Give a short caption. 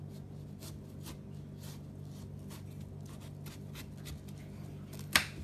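Large kitchen knife cutting through a whole watermelon on a wooden board.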